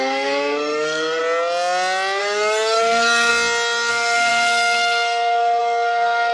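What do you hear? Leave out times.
ACA P-50 rotating outdoor warning siren sounding its steady alert tone.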